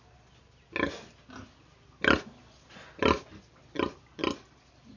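Young pig grunting close up, a series of short grunts roughly one a second.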